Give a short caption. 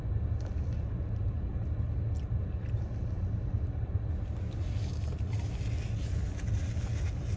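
Steady low rumble of a car idling, heard from inside the cabin, with a few faint rustles and clicks on top.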